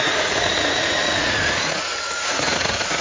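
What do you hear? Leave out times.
Worx 20V 5-inch battery-powered mini chainsaw running continuously while its chain cuts through a wooden log. The motor's whine sags under load and rises briefly a few times as the cutting pressure eases.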